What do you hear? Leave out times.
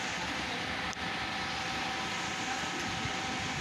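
Bus terminal ambience: idling diesel buses and a steady mechanical hum, with a few brief low swells of engine noise as a bus moves across the forecourt.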